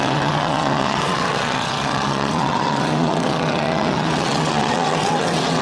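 Several cruiser-class stock cars racing on a short oval, their engines running together in a loud, steady drone whose pitch shifts as the cars circle the track.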